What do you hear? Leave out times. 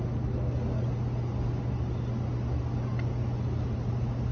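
A steady low droning hum, like a motor or engine running, with a couple of faint ticks.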